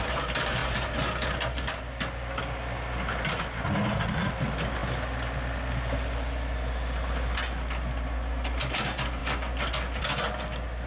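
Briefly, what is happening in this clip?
Tracked excavator's diesel engine running steadily, under a rapid, uneven clatter of clanks from its steel tracks on loose rock.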